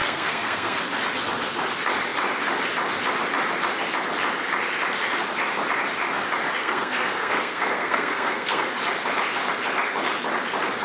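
Audience applauding, many hands clapping in a dense, steady stream that breaks out suddenly.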